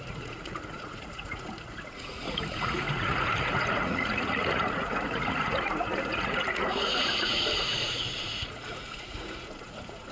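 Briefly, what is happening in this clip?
A scuba diver breathing through a regulator underwater.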